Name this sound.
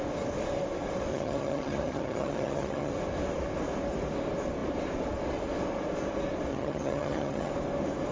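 metro train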